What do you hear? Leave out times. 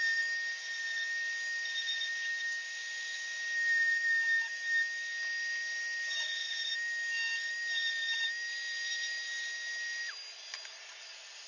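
Electric random orbital sander with a shop vac drawing dust from it, running with a steady high whine as it sands the epoxy-and-fiberglass skin of a 3D-printed hydrofoil.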